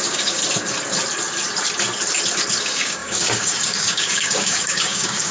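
Kitchen sink tap running steadily while hands are washed under the stream, with a few small splashes.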